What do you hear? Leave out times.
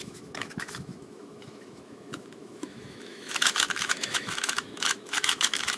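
A cardboard cube box is handled with a few light clicks and rustles.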